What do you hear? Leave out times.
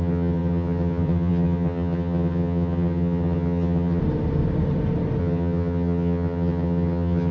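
Steady cabin noise of an Airbus A319 on final approach, heard from a window seat over the wing: a low, even drone of engines and airflow with a steady mid-pitched hum running through it.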